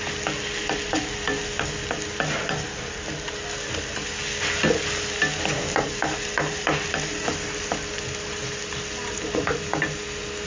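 Sliced onions and garlic paste frying in oil in a wok: a steady sizzle as the onions brown toward crisp, with a wooden spatula scraping and knocking against the pan in irregular strokes, a quick run of them about halfway through.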